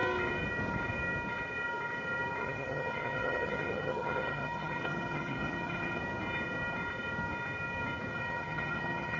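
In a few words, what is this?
diesel locomotive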